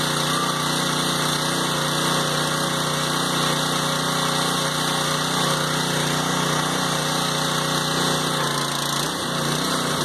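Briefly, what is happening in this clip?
Simpson MS61043 pressure washer's 212 cc single-cylinder gas engine running steadily under load while the wand sprays soap through the multi-use nozzle.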